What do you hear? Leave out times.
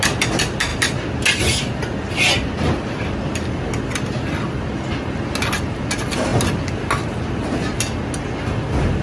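Steel ladle and tongs scraping and clinking against a wok, with repeated irregular scrapes as the last spaghetti is scooped out and piled onto a platter, over a steady low background noise.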